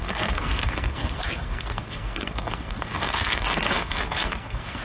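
Plastic tarp crinkling and rustling as it is bunched up by hand and pushed into a carved wooden clothes peg, in irregular bursts with a louder rustle about three and a half seconds in.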